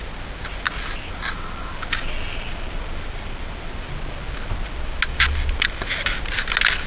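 Scattered sharp clicks, a few spread out and then a quicker cluster near the end, over a low steady rumble.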